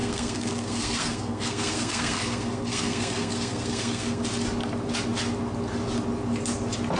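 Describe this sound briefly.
Rustling and crinkling of hands handling a whole raw chicken on a cutting board, with a few sharp knocks of a cleaver against the board, over a steady low hum.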